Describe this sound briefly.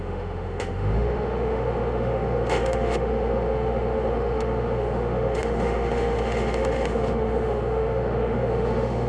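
Stick-welding arc from a 1/8-inch 6010 rod crackling and sizzling in a few short bursts while tacking a plate onto a thin gate rail.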